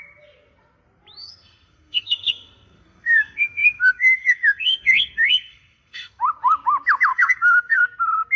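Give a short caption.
White-rumped shama (murai batu) singing loudly.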